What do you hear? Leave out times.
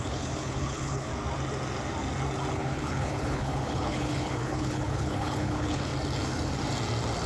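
Diesel engines of several large combine harvesters running hard under load.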